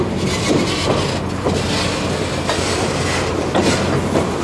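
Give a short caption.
Freight boxcars rolling slowly along yard track: a steady low rumble.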